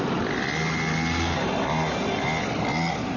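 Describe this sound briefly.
Engine of a 49cc mini petrol dirt bike buzzing as it is ridden, swelling and easing off in a few surges as the throttle is opened and closed.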